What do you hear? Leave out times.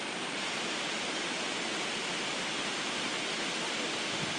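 Shirahige Falls: many thin streams of water falling down a cliff face into a river, a steady, even rush with little low rumble.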